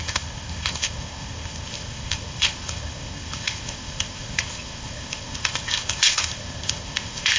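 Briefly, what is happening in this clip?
Scattered clicks and taps of a smartphone being handled and set down on a silicone repair mat, over a steady low hum.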